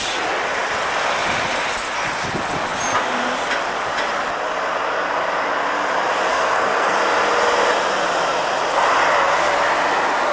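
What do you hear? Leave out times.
Heavy articulated lorries driving past one after another, their diesel engines and tyres making a steady loud rush of road noise. The sound changes abruptly several times as one passing lorry gives way to the next.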